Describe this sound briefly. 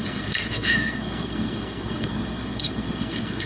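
A table knife and fork cutting through a sausage on a ceramic plate, the metal clicking and scraping against the plate: a few light clicks.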